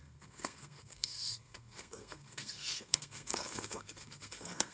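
A hose clip and vacuum hose being worked loose by hand under the intake manifold: scattered clicks and short scraping and rustling, with sharper snaps about three seconds in and near the end.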